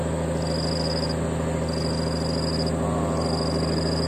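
An insect calling in high-pitched trills of about three-quarters of a second each, repeating roughly once every 1.3 seconds, over a steady low hum.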